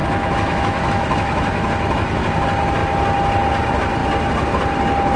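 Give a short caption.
Class 50 diesel locomotive standing with its English Electric 16CSVT V16 diesel engine running steadily, a high steady whine over the engine noise.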